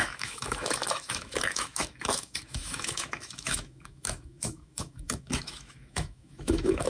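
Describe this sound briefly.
Clear slime being stretched, pressed and folded by hand, giving off irregular sticky clicks and snaps, with a few longer squishing passages.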